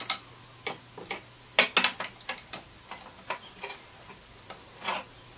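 Irregular small clicks and taps of long-nose pliers and the wire leads of a replacement X2 capacitor against the mixer's metal switch terminals and plastic housing, as the leads are worked onto the terminals. The clicks come unevenly, most densely about one and a half seconds in, with a slightly longer one about four and a half seconds in.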